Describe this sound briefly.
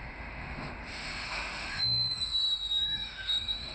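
Kawasaki R68A subway train pulling out of the station.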